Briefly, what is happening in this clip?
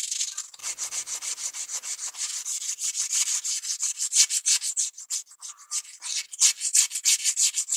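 Hand sanding of a cleaver's wooden handle and steel tang with sandpaper and a strip of abrasive cloth: quick back-and-forth rubbing strokes that break off briefly a few times.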